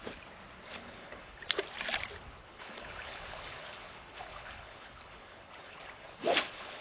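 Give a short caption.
Small waves lapping against shore rocks.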